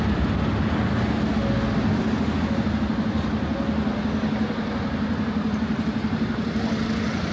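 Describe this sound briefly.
Road traffic on a city street: car and lorry engines running as vehicles pass.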